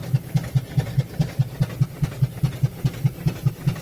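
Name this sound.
steam engine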